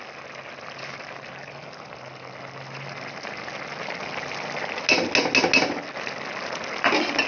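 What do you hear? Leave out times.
An aluminium pot of rice and potatoes for pulao boiling with a steady bubbling hiss.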